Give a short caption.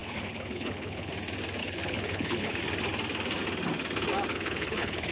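Mahindra tractor's diesel engine running hard under load as it hauls a sand-laden trolley up a steep lane, its pitch rising and falling with the throttle.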